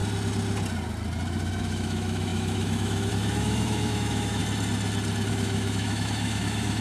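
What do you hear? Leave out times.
Clark C500-Y50 LPG forklift's engine running at low speed as the truck moves about. Its pitch steps up and down a few times.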